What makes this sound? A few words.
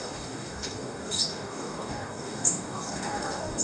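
finch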